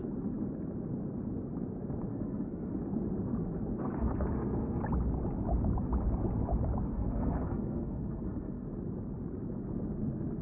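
Muffled underwater ambience, a low rumbling hiss, with crackling scuba exhaust bubbles from about three and a half seconds in.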